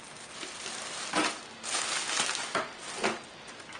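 Plastic and newspaper packing crinkling as it is handled, in a few short, sharp rustles from about one and a half seconds in.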